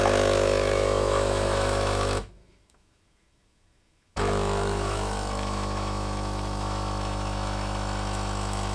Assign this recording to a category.
Sound effects > Objects / House appliances